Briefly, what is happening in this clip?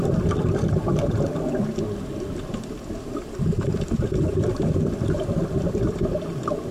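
Scuba diver's breathing heard underwater.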